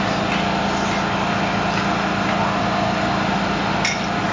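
Steady machine hum from a running motor, with a constant low drone and a higher whine over it. A brief click comes about three and a half seconds in.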